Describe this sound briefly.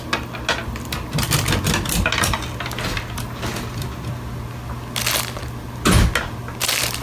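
Clear plastic treat wrapper crinkled in the hand in irregular bursts.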